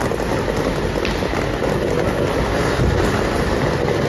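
Steady, even background hiss of a railway station concourse heard while walking through it, with a soft low thump about three seconds in.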